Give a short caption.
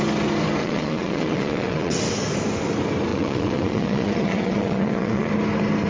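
Scania double-decker bus engine running steadily at a stop, a low even hum.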